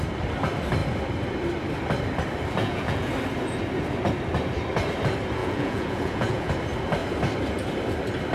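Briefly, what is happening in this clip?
Loaded open coal wagons of a freight train rolling past, a steady rolling noise with the wheels clicking over the rail joints throughout.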